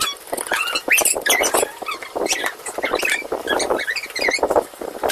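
Bubble wrap crinkling and rustling as it is unwrapped by hand, an irregular crackle of plastic.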